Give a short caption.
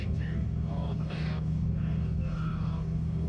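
Cammed 5.3 L LS V8 with a BTR Stage 4 truck cam, heard from inside the cab while driving.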